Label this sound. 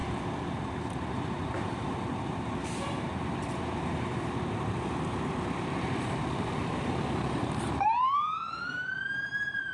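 siren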